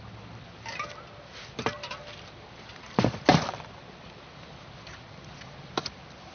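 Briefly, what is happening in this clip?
A handful of scattered sharp knocks and clicks, about seven in all.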